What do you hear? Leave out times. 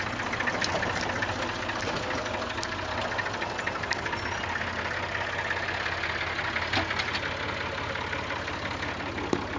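IMT 539 tractor's three-cylinder diesel engine running steadily, with a few sharp clicks and rattles.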